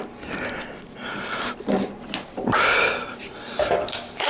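Light clicks and knocks of hands working among engine parts, with one sharp breath out, like a snort, about three seconds in.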